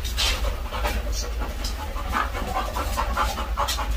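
Golden retriever panting faintly.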